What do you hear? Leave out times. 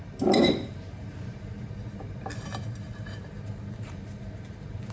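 Dishes and cutlery clinking and knocking in separate strokes over a steady low hum.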